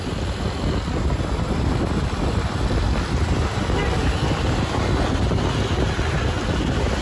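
A large tour bus driving close by on the road, its running and road noise mixed with heavy wind buffeting on the microphone.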